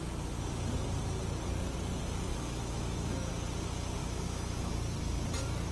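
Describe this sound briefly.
Wood-Mizer LX150 sawmill's engine running steadily under load as its band blade cuts through a large white oak log.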